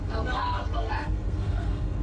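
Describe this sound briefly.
Steady low road and engine rumble inside the cab of a pickup truck driving on a highway, with a woman's voice talking over it.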